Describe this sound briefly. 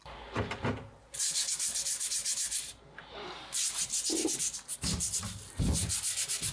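A stiff brush scrubbing the rusty metal parts of an old manual knife sharpener in soapy water, in fast repeated strokes with short pauses between bouts.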